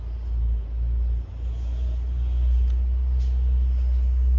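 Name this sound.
rumble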